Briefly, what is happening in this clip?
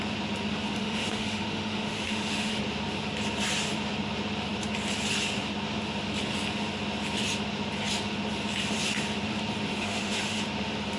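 Silicone spatula stirring and scraping dry flour mixed with sugar, baking powder and salt in a plastic bowl, a soft continuous rustle broken by a few sharp clicks. A steady hum runs underneath.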